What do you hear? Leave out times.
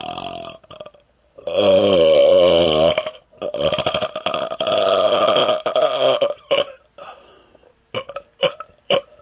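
A man burping over and over.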